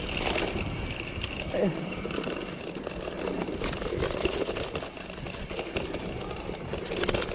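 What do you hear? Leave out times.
Mountain bike riding over a rough clay-and-rock forest trail: tyres rolling with constant rattling and clatter from the bike, many short knocks as it hits bumps, over a low rumble.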